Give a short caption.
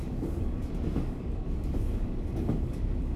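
Interior sound of a JR Kyushu KiHa 40 8000-series diesel railcar, re-engined with a Komatsu diesel engine, under way: a steady deep engine drone and wheel-on-rail rumble with frequent short clicks, heard from inside the passenger cabin.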